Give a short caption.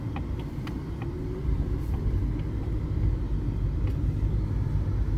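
Car road noise heard from inside the cabin on a rough unpaved dirt road: a steady low rumble of tyres, suspension and engine.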